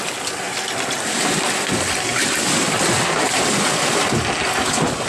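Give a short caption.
Water splashing beside a small wooden outrigger boat, with a dense run of knocks and rustles as a rope is worked over the side.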